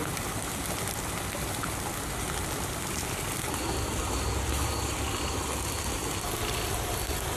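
Charcoal fire under a whole fish on a wire grill, crackling with scattered sharp pops over a steady outdoor background hiss.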